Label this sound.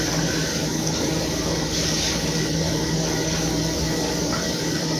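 hum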